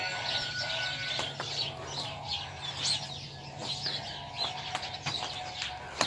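Small birds chirping and twittering in many quick short calls, with a few sharp clicks.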